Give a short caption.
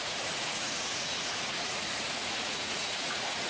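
Hailstorm.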